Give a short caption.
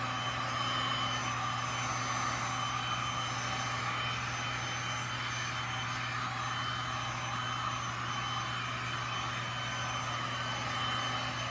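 Heat gun blowing hot air over wet resin to keep it moving.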